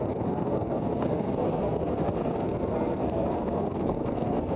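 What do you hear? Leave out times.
Motorcycle ridden at road speed, with wind noise rushing over the microphone as the loudest sound.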